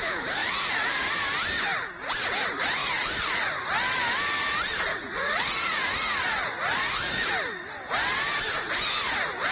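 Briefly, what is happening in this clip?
FPV drone's motors and propellers whining loudly, the pitch rising and falling as the throttle changes.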